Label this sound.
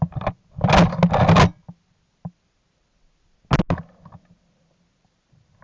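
shotgun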